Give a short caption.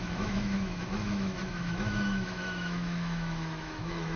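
Alpine A110 GT4 race car's turbocharged four-cylinder engine heard from inside the cockpit, pulling hard out of a slow corner with its pitch rising and dropping back at each upshift.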